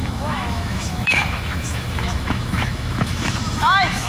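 A single sharp crack with a brief metallic ring, about a second in, like a baseball struck by a metal bat at the far end of the field. Faint voices carry across the open field.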